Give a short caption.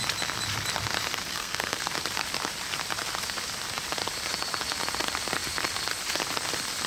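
Heavy summer thunderstorm rain falling steadily onto surfaces.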